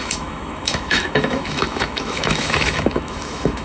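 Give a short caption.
Plastic poly mailer bag crinkling and rustling as hands pull it open and work a box out of it, with many short sharp crackles of the plastic.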